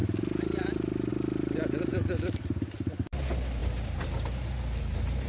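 A small engine, likely a motorcycle, running close by with a fast, even firing beat. After a sudden cut about halfway through, a steady low engine drone is heard from inside the cab of the Isuzu Elf microbus as it drives a wet, rutted road.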